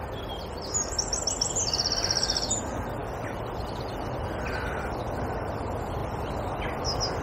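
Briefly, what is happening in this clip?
Birdsong over a steady rush of flowing river water.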